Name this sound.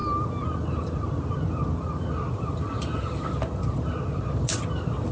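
birdsong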